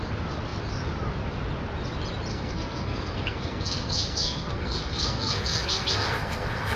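Outdoor ambience: a steady hiss with birds chirping. Short, high chirps come in about halfway through and repeat several times a second.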